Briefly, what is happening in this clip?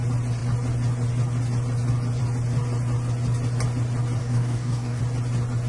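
Washing machine running: a loud, steady low hum with a few fainter, higher steady tones above it, even and unbroken.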